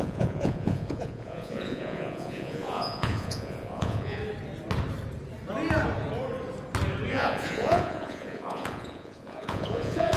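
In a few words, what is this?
basketball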